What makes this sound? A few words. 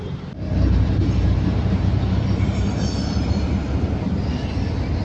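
bus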